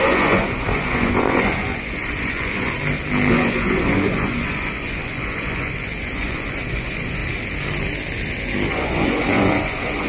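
A 3000 W handheld laser cleaning gun scanning across steel, giving a steady, high-pitched hissing buzz as it ablates the surface.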